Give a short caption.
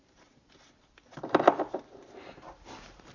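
Metal hydraulic hose fittings clinking and knocking as a female quick-disconnect fitting is handled and screwed onto a hose end.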